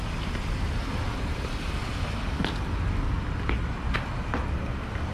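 Car running, a steady low rumble, with a few short light clicks in the second half.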